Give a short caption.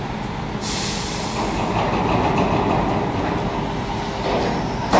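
Heavy diesel engines of a semi-truck tractor and a truck crane running steadily, swelling now and then as the crane works.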